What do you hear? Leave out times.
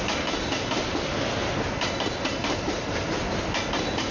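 Freight train passing at close range, its wagon wheels clattering and clicking over the rail joints.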